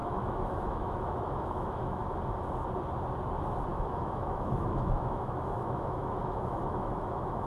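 Steady road and engine noise heard inside a car cruising on a motorway: an even tyre rumble and hum, with a couple of small bumps about three and a half and four and a half seconds in.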